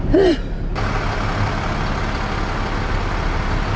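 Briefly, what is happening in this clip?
Rollback tow truck driving slowly with a car loaded on its bed, its engine running steadily under the road and rolling noise.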